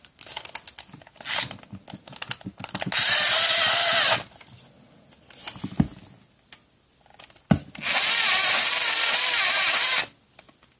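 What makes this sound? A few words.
toy screwdriver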